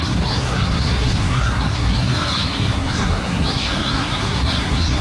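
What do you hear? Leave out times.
Outdoor ambience: small birds chirping in many short, quick notes over a steady low rumble.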